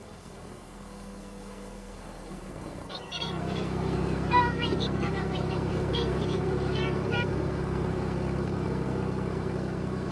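Light single-engine propeller plane's engine running at a steady drone. It is faint at first, then louder and even from about three and a half seconds in, heard from inside the cabin.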